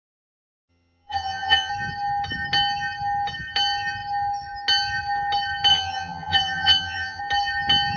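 Small chapel bell rung rapidly, its clapper striking about three times a second over one steady ringing tone. It starts about a second in and cuts off suddenly near the end.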